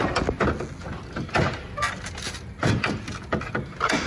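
Toyota Hilux front grille being pressed back into place by hand: a string of sharp plastic clicks and knocks as its clips seat. The loudest comes about a second in, with a close pair near the end.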